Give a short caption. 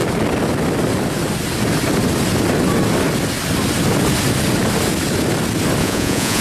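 Wind buffeting the microphone as a steady low rumble, over the wash of choppy sea waves.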